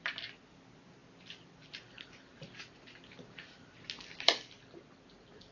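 Kittens playing at a small cardboard box of toys make light, scattered rustles and taps, with a sharper clatter about four and a half seconds in and another just before the end.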